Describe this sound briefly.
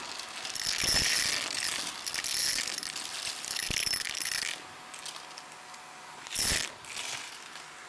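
Vacuum cleaner running, its wand sucking up coins and glass gems from carpet: a steady rush of air broken by repeated loud bursts of metal and glass clattering and rattling up the tube.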